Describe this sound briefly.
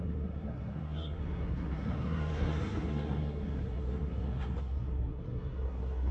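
Road traffic.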